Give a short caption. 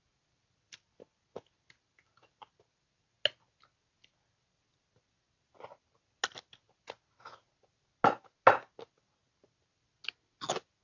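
A person chewing and crunching mouthfuls of turmeric-braised frog: irregular short crunches and mouth clicks.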